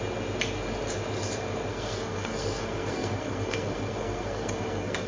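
Eating sounds: a few short soft clicks from chewing and from fingers working rice on a steel plate, over a steady low hum.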